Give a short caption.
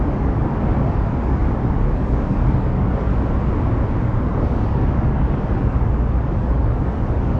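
Steady city traffic noise, a constant low rumble of road vehicles.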